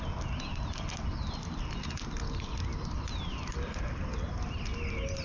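Birds chirping and calling with short, often falling notes, over a wood campfire crackling with scattered sharp pops.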